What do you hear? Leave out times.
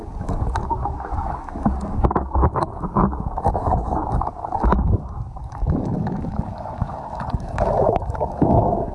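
Muffled underwater water noise heard through a submerged camera's housing: steady sloshing and gurgling water with scattered faint clicks.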